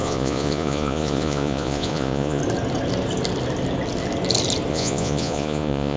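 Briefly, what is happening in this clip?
Water poured from a 2-liter plastic soda bottle through a funnel into a tall plastic graduated cylinder, filling it toward the 1,000 mL mark. A steady splashing trickle whose pitch rises slowly as the column of water in the cylinder climbs.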